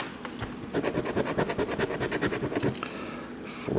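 Scratch-off lottery ticket's coating being scratched away in quick strokes, about ten a second, mostly from about a second in until near the end.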